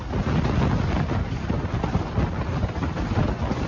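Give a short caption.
Passenger train running at speed: a steady rumble of wheels and track noise, with wind buffeting the microphone.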